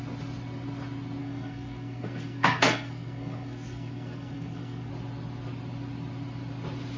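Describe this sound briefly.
Steady low machine hum.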